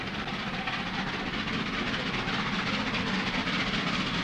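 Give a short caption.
Rebuilt Southern Railway Merchant Navy class three-cylinder Pacific steam locomotive working hard up Shap bank with a heavy train, its rapid exhaust beats growing steadily louder as it approaches.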